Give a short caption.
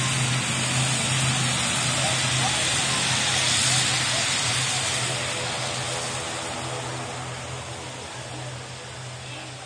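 A TruJet turboprop airliner at takeoff power.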